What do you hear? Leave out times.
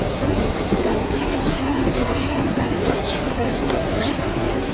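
A small bird chirping over a steady background hiss.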